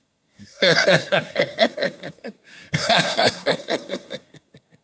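A man laughing into a handheld microphone in two bouts of quick, repeated chuckles, the first starting about a second in and the second about three seconds in.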